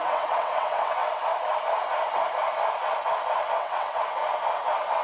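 Model train running on the club layout, a steady, even rushing sound with little low end.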